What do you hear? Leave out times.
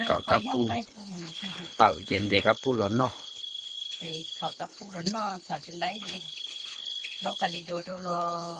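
Crickets trilling at a steady high pitch in long stretches broken by short pauses, with people talking over them.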